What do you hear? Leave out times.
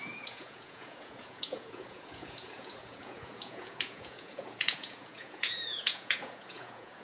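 Light rain falling, with drops landing close by as sharp, irregular ticks over a faint steady hiss. A bird chirps briefly a few times.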